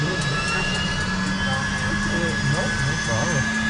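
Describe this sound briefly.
Pratt & Whitney turboprop engine being started.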